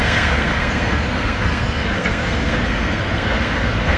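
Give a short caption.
Steady low engine rumble mixed with street traffic noise, with no single sound standing out.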